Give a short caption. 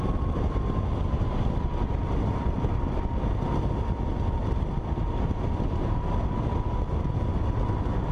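Steady, loud wind and road noise from a car travelling at highway speed, heard through an open window.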